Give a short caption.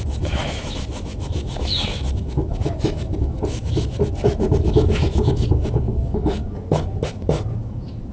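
Hand rubbing and sliding on a sheet of drawing paper.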